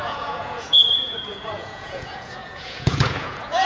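A referee's whistle gives one short, steady blast about a second in. About two seconds later a football is struck with a sharp thud, and players shout.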